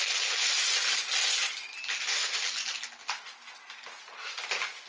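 Rustling and handling noise in irregular bursts, loudest over the first two to three seconds, then fainter.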